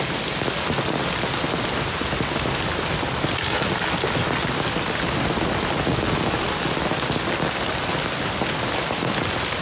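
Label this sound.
rain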